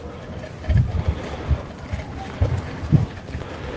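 A few dull, low thumps and knocks from a coiled corrugated plastic drainage pipe, clustered about a second in and again near the three-second mark: a ferret scrambling through the tube.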